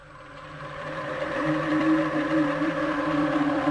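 A steady hum of several held tones that swells up over the first two seconds and then holds level.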